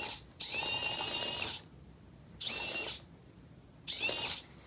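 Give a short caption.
Small electric gear motors of a LEGO Technic robot car whirring in four short runs, each started by a tap on a Bluetooth phone app.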